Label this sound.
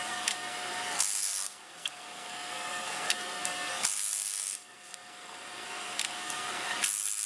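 impact wrench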